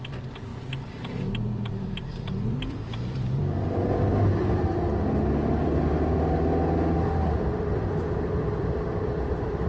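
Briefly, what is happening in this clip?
Car heard from inside the cabin.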